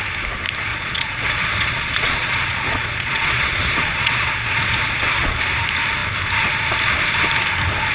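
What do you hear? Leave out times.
Windsurf board sailing at speed over choppy water: a steady rushing hiss of water and spray.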